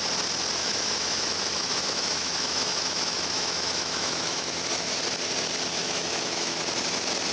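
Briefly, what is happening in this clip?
Piper Cherokee Arrow's piston engine and propeller running steadily in flight, heard from inside the cabin as an even drone under a strong, high hiss of airflow.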